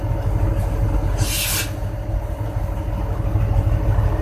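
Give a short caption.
Diesel locomotive running as it moves slowly along the track: a steady low rumble with a constant hum.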